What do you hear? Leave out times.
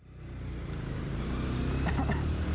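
Motorcycle engine running while the bike is ridden, with wind noise over the handlebar-mounted action camera's microphone.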